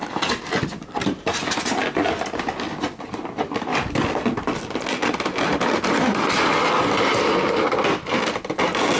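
Cardboard box flap being opened and a clear plastic clamshell tray slid out of the box: a run of taps, clicks and rustles, with a denser stretch of plastic and cardboard scraping and crinkling from about six and a half seconds in.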